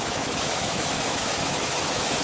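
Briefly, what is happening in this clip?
Modified pulling tractor's multiple V8 engines running together, loud and steady, a dense even noise with no change in speed.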